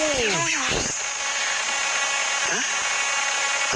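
A voice speaking with falling pitch for about the first second, then a steady background hiss from the recording's noise until speech returns at the very end.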